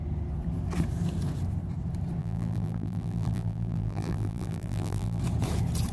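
Clear plastic sleeve rustling and crinkling as an acrylic figure magnet is handled and slid into it, with scattered small clicks and taps, over a steady low background hum.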